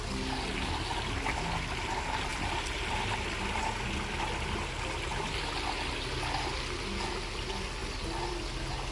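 Steady trickle and splash of water in a koi pond, running evenly throughout.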